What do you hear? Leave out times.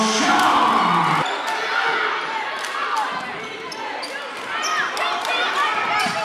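Gym crowd noise at a basketball game.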